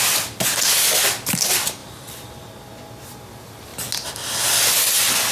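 Hands rubbing and sliding over a cardboard shipping box wrapped in clear packing tape, in two long scuffing swells, with a few sharp knocks and taps against the box about a second in.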